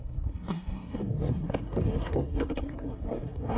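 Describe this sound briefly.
Wind rumbling on the microphone of a fishing kayak at sea, with water lapping and scattered light knocks against the hull and gear.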